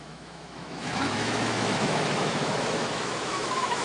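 A car driving by, its engine and tyre noise swelling about a second in and holding steady.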